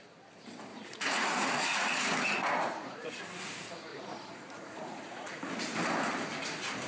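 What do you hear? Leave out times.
Men's voices, loud in three spells of calling out, over low street background.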